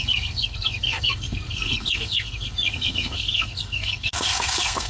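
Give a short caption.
A crowd of young chicks peeping continuously: many short, high, falling cheeps overlapping.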